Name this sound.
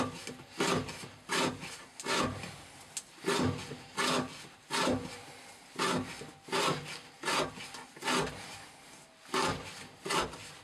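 knife cutting wood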